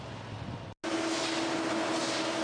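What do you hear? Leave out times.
Low, steady rumble.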